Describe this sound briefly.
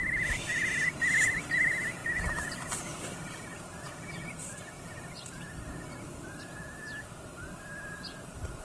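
Eurasian curlew calling.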